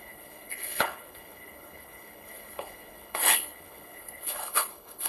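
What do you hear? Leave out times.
Chef's knife slicing bell pepper into strips on a bamboo cutting board.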